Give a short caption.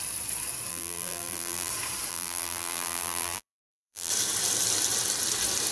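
Masala sizzling in a hot pan as water is poured into it from a jug and cup.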